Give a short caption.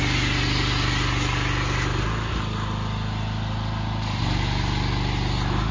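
Pressure washer engine running steadily while a foam cannon sprays foam with a hiss. The spray stops and starts several times as the trigger is let go and squeezed again, and the engine note shifts with each change.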